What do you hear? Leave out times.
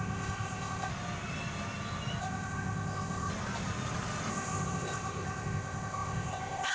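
Steady rumble of many motorbikes riding past in a street procession.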